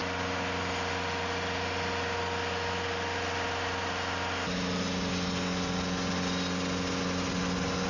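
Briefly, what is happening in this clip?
Machinery running in edited-together clips.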